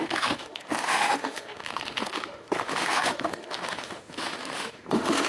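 Cardboard trading-card box being opened and its foil card packs pulled out and stacked: crinkling of the foil wrappers and cardboard, with a few light knocks as packs are set down.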